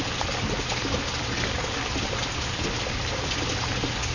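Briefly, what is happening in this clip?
Steady rain: an even hiss with scattered single-drop ticks over a low rumble.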